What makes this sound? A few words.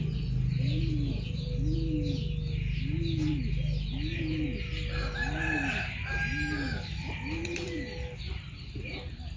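rooster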